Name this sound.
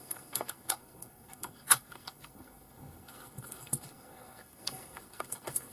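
hand tools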